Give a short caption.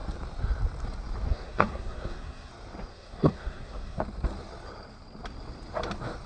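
Mountain bike descending a dirt forest trail: a low rumble of the tyres rolling over the ground, broken by several sharp clatters and knocks as the bike jolts over bumps.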